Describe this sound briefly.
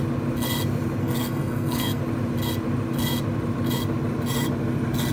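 AMMCO brake lathe running with a large brake rotor turning at its slowest spindle speed.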